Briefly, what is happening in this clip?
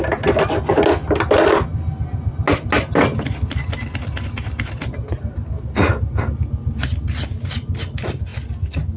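A paintbrush scrubbing dust off a car stereo's front-panel circuit board, heard as a run of irregular clicks and taps mixed with short scratchy brushing strokes.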